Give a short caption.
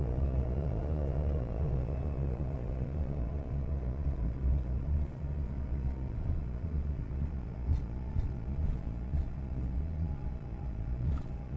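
Cabin noise of a Boeing 757-200 rolling out on a wet runway after touchdown: a steady, heavy rumble from the wheels and airframe, with the engine whine slowly falling in pitch as the jet slows.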